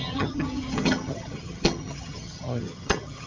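Steel shipping container door being unlatched and opened: several sharp metallic clicks and knocks from the locking handles and bars.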